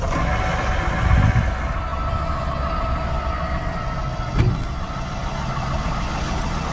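A motor running steadily with a low rumble and a faint whine, with a single sharp click about four and a half seconds in.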